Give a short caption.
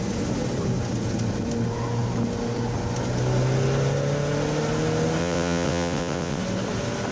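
Alfa Romeo 4C's turbocharged 1.75-litre four-cylinder engine running hard in third gear, its pitch rising and falling with the throttle through the corners.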